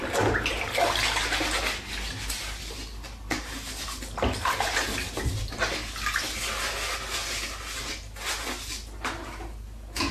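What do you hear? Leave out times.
Washing up by hand in a stainless steel sink: soapy water sloshing and splashing, with plastic plates knocking and being scrubbed with a sponge.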